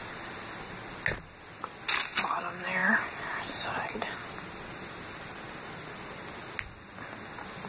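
A milk chocolate bar with hazelnuts being snapped apart by hand: a sharp snap about a second in, and another near the end.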